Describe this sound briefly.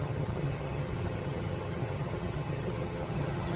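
Steady low hum and hiss of kitchen cooking noise: a range hood fan and gas burner running while a thick tamarind-ginger mixture with jaggery simmers in an iron kadai.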